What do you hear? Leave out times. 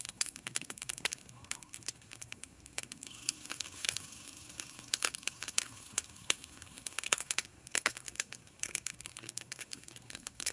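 Wood campfire crackling, with many irregular sharp snaps.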